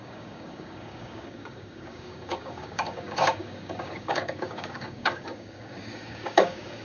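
Irregular clicks and knocks as a steel C-clamp is fitted and screwed down on a fatwood ring blank against a wooden block, with the loudest knock near the end.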